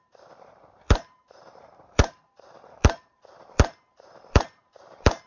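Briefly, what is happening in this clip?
Walther PPQ M2 Q4 TAC 9mm pistol firing 124-grain ball ammunition in slow, steady fire.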